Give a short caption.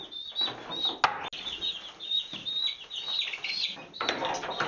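Baby chicks peeping continuously in high, short calls.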